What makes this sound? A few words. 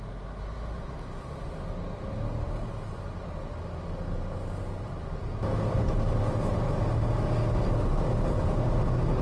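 car interior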